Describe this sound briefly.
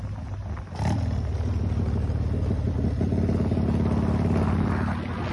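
Cruiser motorcycle engine under way: the engine note climbs as the bike accelerates, broken by brief dips at the gear changes.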